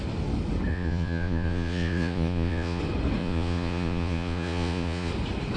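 Odakyu 3000-series and 8000-series electric train running on the line, heard from inside the driver's cab as a steady rumble. A faint wavering high tone comes in about half a second in and lasts a couple of seconds.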